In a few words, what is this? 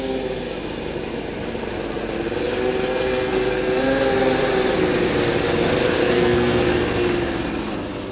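fire organ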